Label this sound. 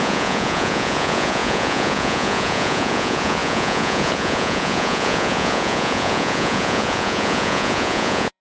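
waterfall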